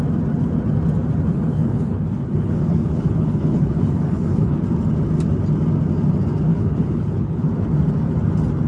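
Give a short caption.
Steady, even low rumble of an Airbus A350-1000 airliner cabin in flight: engine and airflow noise with no change in pitch.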